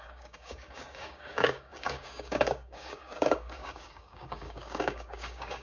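Scissors cutting through corrugated cardboard: a run of separate crunching snips, roughly one a second.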